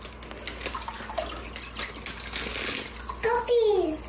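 Water poured from a plastic bag into an aquarium, trickling and splashing into the tank, with the bag crinkling. A child's voice is heard briefly near the end.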